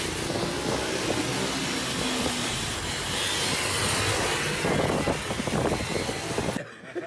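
Several small minibike engines running as the riders move along a street, heavily masked by wind buffeting the microphone. The sound cuts off suddenly near the end.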